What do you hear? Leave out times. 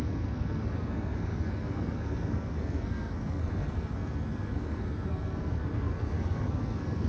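Steady low rumble of a car driving at road speed, heard from inside the cabin.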